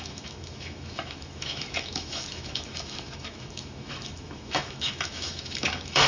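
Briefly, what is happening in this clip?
Handling noise as a fish finder unit and its power cables are moved around on a wooden table: scattered clicks and knocks with some rustling.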